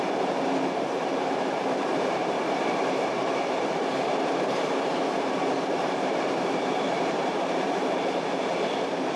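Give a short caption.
Stockholm Metro C6 subway car running at speed, heard from inside the car: steady rumble of wheels on the rails with a faint steady whine over it.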